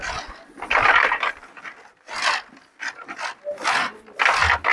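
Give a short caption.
Tiger nuts being rubbed by hand against a large woven basket to scour off the dry soil without water: a run of short, irregular rough scraping strokes.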